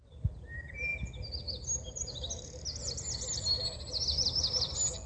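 Early-morning songbird chorus: several birds singing at once, faint rapid runs of high chirps and trills at different pitches, cutting off abruptly near the end.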